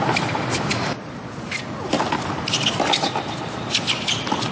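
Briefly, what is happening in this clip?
Tennis rally on a hard court.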